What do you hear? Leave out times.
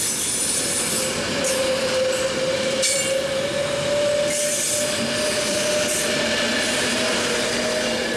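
Class 390 Pendolino electric train pulling away from a station and running past, its wheels running loudly on the rails.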